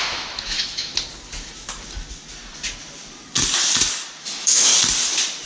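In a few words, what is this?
knocks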